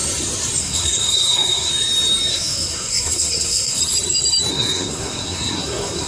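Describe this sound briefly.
Coal cars of a slow freight train rolling past: a steady low rumble of steel wheels on rail, with thin, high-pitched wheel squeal.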